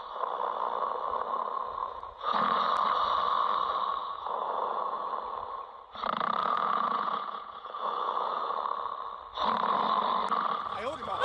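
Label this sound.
snoring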